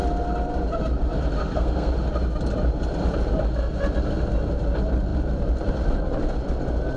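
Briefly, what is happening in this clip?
Rally car heard from inside the cabin, its engine running hard under a loud, steady rumble from the dirt road; the engine note rises a few times as the car accelerates.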